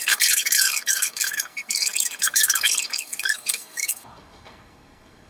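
High-pitched squeaky chattering with many quick clicks for about four seconds, cutting off suddenly, then near silence.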